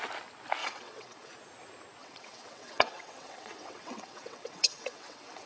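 Irregular rustling of dry leaves and twigs as monkeys shift about on the leaf-littered ground, with a louder patch in the first second and two sharp clicks or snaps, about 3 s and 5 s in.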